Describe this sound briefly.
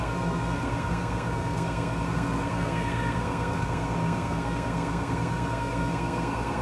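Steady machine hum with a constant high whine above it, unchanging throughout.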